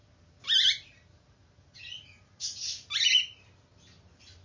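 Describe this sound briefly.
Cockatiel calling.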